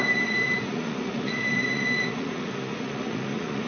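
Xiaomi Mi Smart Air Fryer beeping twice, two long even beeps about a second apart, over the steady hum of the running fryer: the mid-cook reminder to turn over the food.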